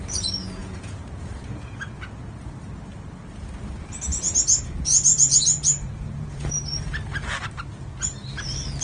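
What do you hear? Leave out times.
Aviary finches chirping.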